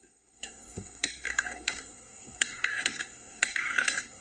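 Kitchen knife cutting tofu into cubes on a ceramic plate. The blade clicks against the plate several times, each click followed by a short scraping hiss as it draws through the tofu.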